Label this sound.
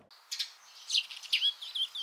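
bird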